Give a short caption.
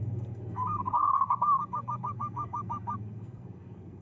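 Zebra dove (perkutut) cooing.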